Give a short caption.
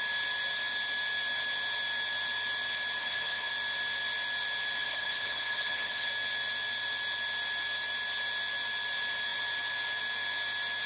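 Serap Wash 2000 milk tank wash system running steadily as it fills with water: a constant whine with a hiss.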